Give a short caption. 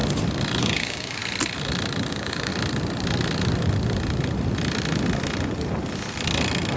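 Steady rumbling wind and sea noise on a fishing boat's open deck.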